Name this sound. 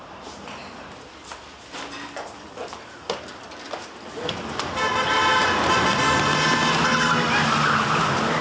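car horn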